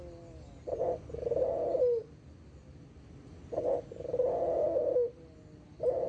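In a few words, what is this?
dove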